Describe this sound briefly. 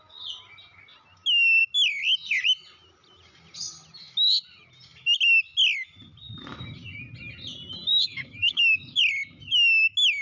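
Oriental magpie-robin singing: long runs of rapid, varied whistles and chirps, short notes sweeping up and down, broken by brief pauses.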